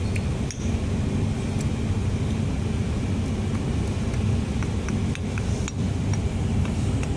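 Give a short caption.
Steady low mechanical rumble, with a few light metallic clicks from steel parts of a hydraulic motor's seal housing being handled with a hammer and rod.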